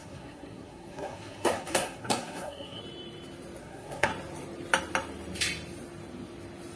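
Stainless-steel plate and small steel mixer jar clinking and knocking as ingredients are scooped by hand from the plate into the jar: a handful of short sharp taps in two clusters, a couple of seconds apart.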